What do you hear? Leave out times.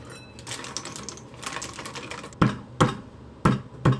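Wooden pestle working nuts in a stone mortar. First comes a plastic bag rustling as whole almonds are tipped in.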